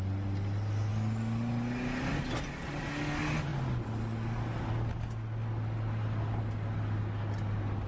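Turbocharged third-generation Mitsubishi Eclipse heard from inside the cabin while driving. The engine note rises under acceleration for about two seconds, with a rush of noise, breaks about two and a half seconds in, and falls back around four seconds in. It then runs at a steady pitch for the rest.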